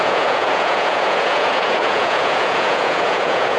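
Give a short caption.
Surf breaking on a sandy beach, a steady rush of noise that swells a few times, with strong wind buffeting the microphone.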